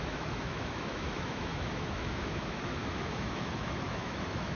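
Steady rush of ocean surf, waves breaking over a rocky reef and washing onto the beach.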